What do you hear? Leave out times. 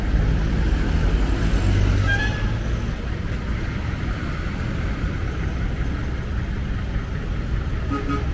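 Steady city street traffic: motor vehicle engines running with a continuous low rumble, and a few short horn sounds over it.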